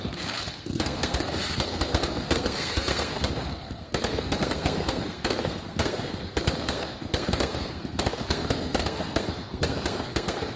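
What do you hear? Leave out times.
Aerial fireworks going off in a continuous barrage.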